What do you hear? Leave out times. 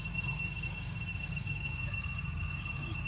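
Steady insect chorus: a continuous high two-pitched drone over a low hum.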